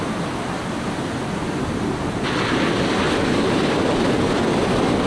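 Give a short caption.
Ocean surf breaking and washing up a sandy beach.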